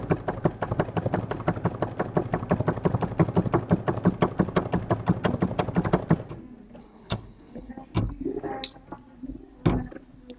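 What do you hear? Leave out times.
Sewing machine running: a rapid, even clatter of needle strokes.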